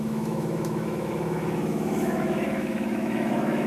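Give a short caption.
A steady low mechanical hum, like an idling engine or machine, whose pitch shifts slightly a couple of times. A few faint short bird chirps sound over it.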